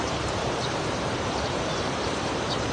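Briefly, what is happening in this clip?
Steady rushing of flowing river floodwater.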